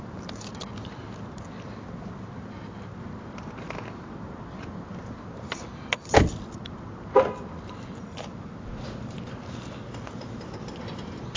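Camera handling noise: rustling and rubbing against clothing over a steady low background hum, with a few short sharp clicks or jingles, two of them a second apart a little past the middle.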